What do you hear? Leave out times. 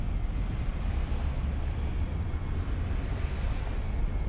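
Steady city street ambience: a low rumble with an even hiss above it, traffic noise mixed with wind on the microphone.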